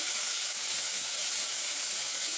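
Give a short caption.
Ginger-garlic paste with cinnamon and cloves sizzling faintly in hot oil while being stirred with a metal spoon in an aluminium pot, the paste being sautéed until its raw smell cooks off.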